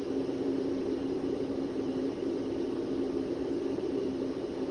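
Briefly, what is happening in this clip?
Electric vacuum cleaner running at a constant speed: a steady whir of rushing air with a constant hum underneath.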